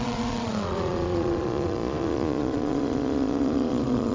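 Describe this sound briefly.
Built turbocharged jet ski engine on a full-throttle top-speed run.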